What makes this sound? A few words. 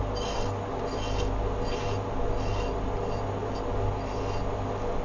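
knife scraping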